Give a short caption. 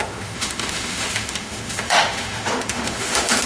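Latex balloons rubbing and squeaking against each other and against hands as a stuffed clear balloon with a red heart balloon inside is handled and tied.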